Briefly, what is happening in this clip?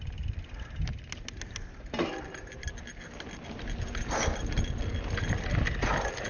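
Mountain bike being ridden over a dirt trail: wind buffeting the camera microphone and the bike rattling over the bumps, with scattered sharp clicks and knocks, louder in stretches where the trail is rougher.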